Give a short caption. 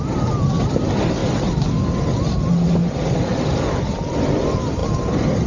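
Wind rushing over a helmet-mounted camera's microphone and a snowboard sliding and scraping over packed snow on a downhill run.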